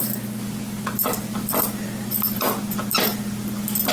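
A small dog chewing and mouthing a toy. There are about five short squeaks in the second half.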